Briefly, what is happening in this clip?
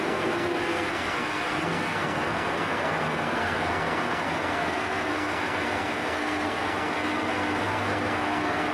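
Mitsubishi GRANDEE rope-traction passenger elevator running: a steady mechanical hum with low steady tones as the car travels.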